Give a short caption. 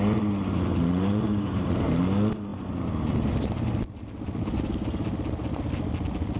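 Quad bike (ATV) engines idling.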